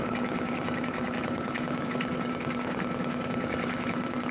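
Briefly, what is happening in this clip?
Computerized embroidery machine stitching a design in a hoop: a fast, even run of needle strokes over a steady motor hum, unchanging throughout.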